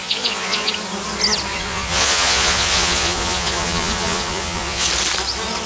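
Flies buzzing in a steady low drone, with a few short high chirps in the first second and a brief louder hiss about two seconds in.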